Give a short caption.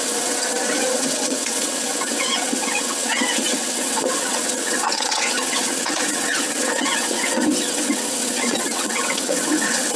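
Meatball patties frying in shallow oil in a grill pan.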